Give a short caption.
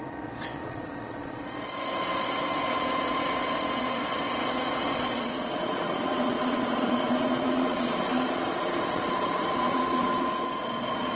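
Haas TL1 CNC lathe running under power: a steady machine whine over a noisy hum.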